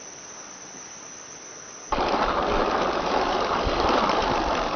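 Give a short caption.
Crickets chirping in a steady high trill.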